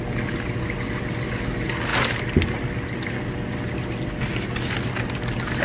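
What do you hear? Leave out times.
Water sloshing and dripping as a plastic tub scoops water out of a plastic fish shipping bag, over a steady low hum.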